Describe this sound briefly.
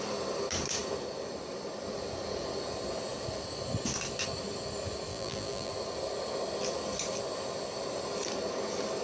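Kitchen utensils and dishes clinking and tapping at irregular intervals over a steady background hum.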